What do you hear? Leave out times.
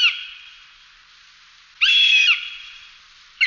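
A bird calling.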